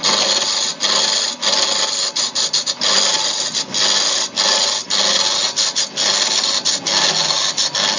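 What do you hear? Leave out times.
A turning tool cutting a log spinning on a wood lathe: a continuous rasping hiss of wood being shaved away, full of rapid ticks.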